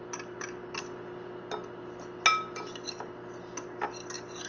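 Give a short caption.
Metal fork stirring flour and spices in a bowl: soft scraping with irregular clinks of the tines against the bowl, two of them louder and briefly ringing.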